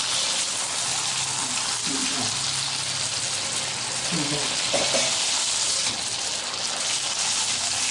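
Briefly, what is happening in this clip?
Puris deep-frying in hot oil in a kadai.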